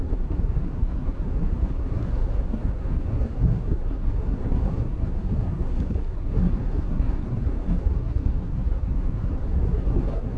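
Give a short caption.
Steady wind rushing over the helmet or body-mounted camera microphone of a motorcycle riding at road speed, with the bike running low underneath.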